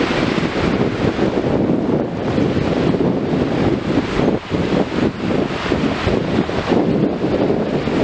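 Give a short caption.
Wind buffeting the microphone over small waves washing onto the shore: a steady rushing that swells in gusts.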